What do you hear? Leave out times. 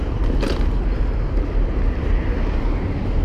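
Steady low rumble of wind and road noise while riding a bicycle in traffic, with cars passing. A few sharp knocks break through.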